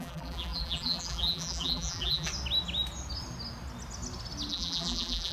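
A songbird singing: a string of short, high, downward-sliding chirps, then a fast trill about three and a half seconds in, over a low steady background rumble.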